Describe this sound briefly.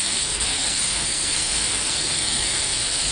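A forklift engine runs briefly and fades out.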